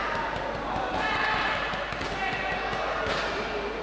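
Indistinct voices calling out around a boxing ring in a hall during a bout, with a sharp knock a little over three seconds in.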